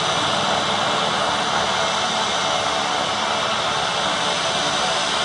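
Cessna Citation M2 business jet's twin turbofan engines running at taxi power: a steady whine over a rushing noise.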